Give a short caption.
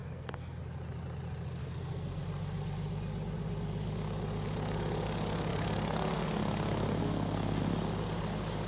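Piston engine and propeller of a single-engine light tow plane running steadily on the ground as it taxis, a steady low drone whose pitch shifts abruptly a few times.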